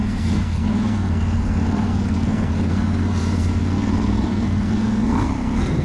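KTM 790 Adventure R's parallel-twin engine running steadily as the bike is ridden off-road.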